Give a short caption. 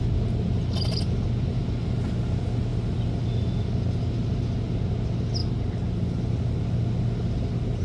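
Steady low outdoor background hum, with a few brief high chirps scattered through.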